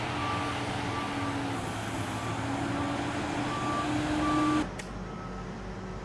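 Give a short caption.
Tractor-trailer's diesel engine running loudly as the truck passes close by on the road, its pitch creeping slowly upward, with a high beep repeating at a steady pace.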